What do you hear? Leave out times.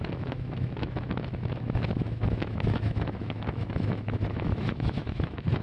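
Kawasaki ER-6n's parallel-twin engine running at a steady cruise, with wind buffeting the microphone.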